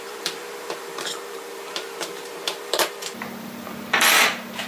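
Small clicks and taps of hands and tools working the LCD panel and aluminium frame of a MacBook Pro display assembly, with one brief, louder scraping sound about four seconds in.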